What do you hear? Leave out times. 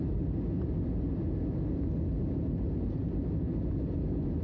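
Steady low rumble of a jet airliner's engines and rushing air, heard inside the passenger cabin during the descent to land.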